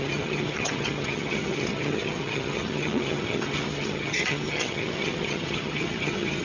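A few light clinks of a steel knife against a ceramic plate: one about a second in and two close together a little past the middle, over a steady background hum.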